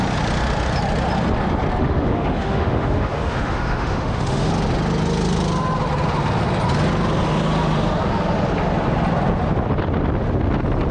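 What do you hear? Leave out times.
Onboard sound of a go-kart engine running on track.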